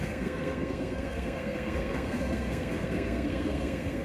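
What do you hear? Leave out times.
Westbound freight train of empty grain cars rolling past: steady wheel-on-rail rumble and clatter with a steady ringing tone.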